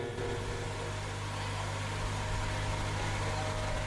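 Steady low electrical hum with an even hiss from a live sound-reinforcement and recording system.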